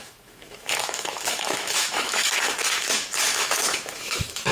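Foil blind-bag wrapper crinkling and crackling as it is cut open with scissors: a run of short, sharp crackles that starts about a second in.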